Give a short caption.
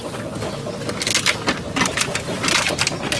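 Dog sniffing and nosing through dry grass at close range: a run of short, irregular crackles and snuffles.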